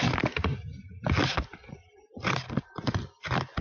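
Handling noise on a Toshiba NB505 netbook's built-in microphone as the netbook is moved: about five loud, crackling rubs and knocks, the first and loudest at the start.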